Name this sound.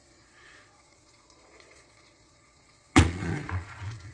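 metal bowl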